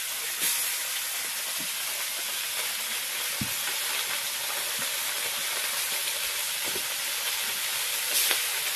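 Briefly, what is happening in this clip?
Fish pieces frying in hot oil in an iron kadhai: a steady sizzle with a few faint ticks of spattering oil.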